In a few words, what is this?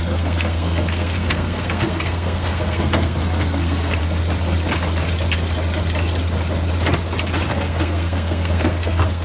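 conveyor belt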